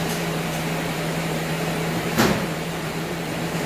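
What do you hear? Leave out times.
A Bobcat compact track loader's diesel engine runs steadily while it lifts a pickup bed on chains.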